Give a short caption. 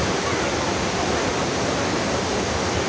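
Steady rush of Athirapilly Falls, the Chalakudy River's large waterfall, pouring down its cliff as an even, unbroken noise of falling water.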